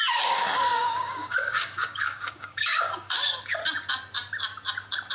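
A woman's sudden high, rising shriek of excitement that breaks into loud, helpless laughter, coming in quick gasps of about five a second.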